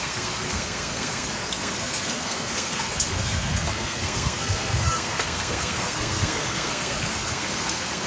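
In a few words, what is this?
rain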